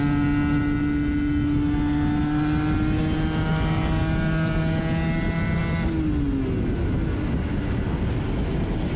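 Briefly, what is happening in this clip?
Aprilia MX125 supermoto's 125 cc two-stroke single-cylinder engine under hard acceleration, its note climbing through the revs and dropping back sharply at each upshift, several times over.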